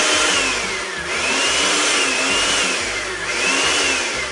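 Countertop blender running, blending a thick seasoning paste of garlic, ginger, bell pepper, mint, lime and coconut oil; its motor pitch swells and sags about every two seconds, and it tails off at the very end.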